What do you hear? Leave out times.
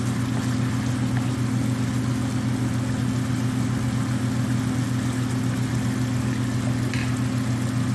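A steady low mechanical hum over chicken livers simmering in adobo sauce in a stainless steel frying pan.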